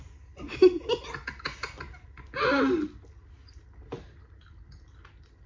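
Brief laughter and short voice sounds mixed with sharp clicks and taps, then a single longer laugh-like vocal sound, followed by a few faint clicks.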